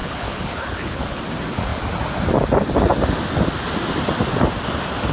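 Ocean surf breaking and washing in, with wind buffeting the microphone; a louder, rougher stretch comes about two and a half seconds in.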